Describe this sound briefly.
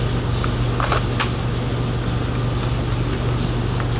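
Steady low room hum.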